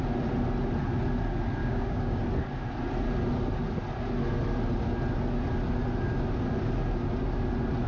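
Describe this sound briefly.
Kirovets K-700 tractor's YaMZ-238 V8 diesel, freshly repaired after the winter, running steadily under load while pulling a cultivator, heard from inside the cab.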